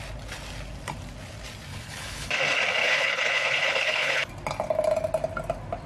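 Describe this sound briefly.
Kitchen juice-making sounds.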